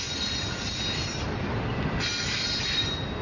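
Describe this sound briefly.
Double-stack intermodal train's well cars rolling steadily past, a continuous rumble of wheels on rail with thin high-pitched squeals coming and going.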